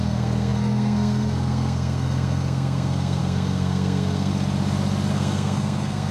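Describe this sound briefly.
Waves washing on the shore in slow swells.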